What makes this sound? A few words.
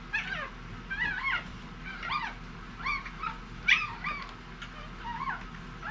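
puppy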